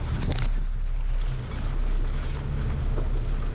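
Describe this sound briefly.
A 4x4 vehicle's engine running steadily at low speed on a muddy track, with wind noise on the microphone.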